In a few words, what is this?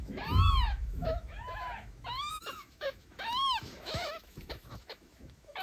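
kitten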